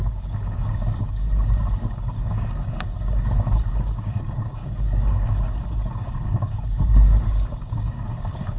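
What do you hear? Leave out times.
Kayak being paddled through a mangrove creek, heard from a bow-mounted camera: a steady low rumble of water and hull, broken by several sharp knocks and thumps from the paddle and hull.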